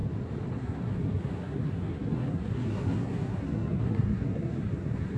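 Wind buffeting the microphone: a steady, loud low rumble.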